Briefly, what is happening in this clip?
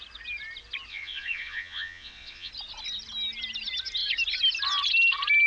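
A chorus of several songbirds chirping and trilling over one another.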